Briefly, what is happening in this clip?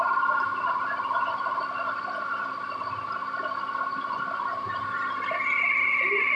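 A small electric motor running with a steady, warbling whine of several tones.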